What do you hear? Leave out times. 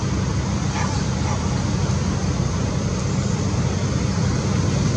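Steady low rumble of road traffic, with a hiss above it and no breaks.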